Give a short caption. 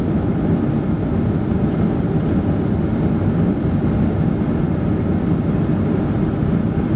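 Cabin noise of a Boeing 737-800 rolling out on the runway after touchdown: a steady rumble of the tyres and the CFM56 engines.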